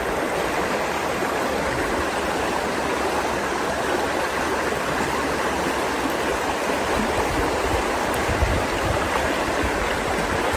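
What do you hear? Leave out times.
A shallow stream running steadily over rocks.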